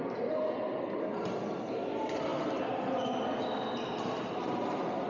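Badminton rackets smacking a shuttlecock in rallies, a few sharp hits with the loudest near the end, over the echoing chatter of players in a large sports hall. Brief high squeaks of court shoes come in the middle.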